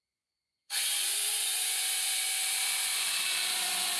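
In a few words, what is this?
angle grinder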